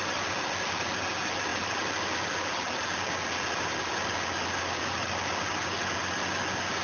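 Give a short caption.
Cessna 152's four-cylinder Lycoming O-235 engine and propeller running steadily, heard inside the cockpit along with an even rush of air noise.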